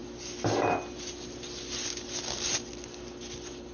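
A metal fork clinks once against a white ceramic bowl of food, with a short ring, about a second in, followed by a few faint taps, over a steady low hum.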